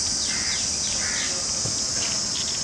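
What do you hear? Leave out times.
Outdoor garden ambience.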